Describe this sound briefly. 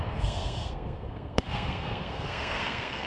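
Aerial fireworks shells bursting at a display.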